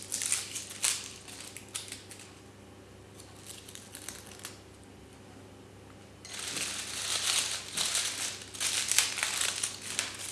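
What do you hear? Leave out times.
Dried rose leaves rustling as they are stripped by hand from dried rose stems, in four bursts with pauses between.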